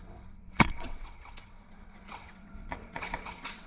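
An airsoft gun firing a single sharp shot about a second in, then a scatter of lighter clicks and knocks near the end.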